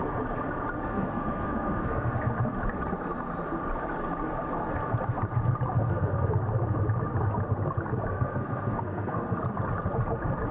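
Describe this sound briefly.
Underwater ambience in a swimming pool: a steady rushing noise with a constant high tone running through it, with no clear breaks.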